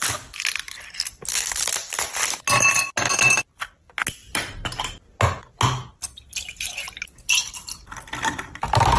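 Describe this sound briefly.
Sounds of making iced coffee.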